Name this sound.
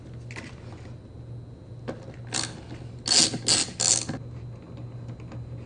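ratchet wrench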